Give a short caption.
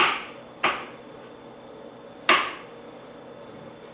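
Kitchen knife slicing mushrooms.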